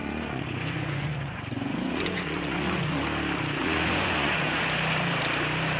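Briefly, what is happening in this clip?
Quad (ATV) engine running loud under the rider, its pitch going up and down repeatedly as the throttle is worked over rough ground, with scattered knocks and rattles.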